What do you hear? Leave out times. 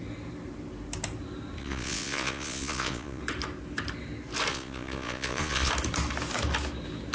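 Typing on a computer keyboard.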